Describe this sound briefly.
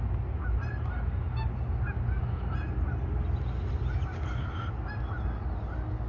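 A flock of geese honking, many short calls overlapping throughout, over a low rumble of wind on the microphone.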